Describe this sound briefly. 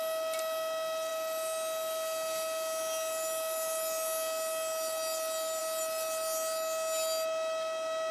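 Industrial jointer running with a steady, high-pitched whine as a hardwood board is planed across its cutterhead.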